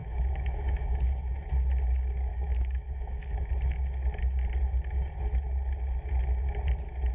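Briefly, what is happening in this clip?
Fat bike riding over packed snow, heard through a handlebar-mounted action camera: a loud, steady, low rumble of tyre and wind noise with scattered faint clicks.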